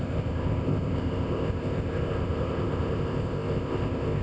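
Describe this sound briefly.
Snowmobile engine running under way, heard from on board the moving machine.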